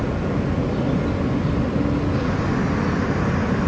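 Steady low hum of an R160A subway car standing in a station with its doors open, heard from inside the car.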